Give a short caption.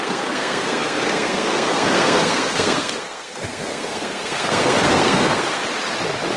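Small sea waves washing onto a sandy shore.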